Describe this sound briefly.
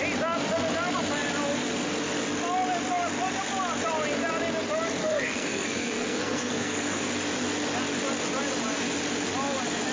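Several box-stock racing kart engines running in a race, their pitches rising and falling over one another as the karts accelerate and back off around the track.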